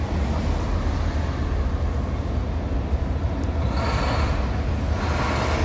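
City street traffic: a steady low rumble, with a vehicle passing about three and a half to five and a half seconds in, then an engine rising in pitch near the end as a vehicle accelerates.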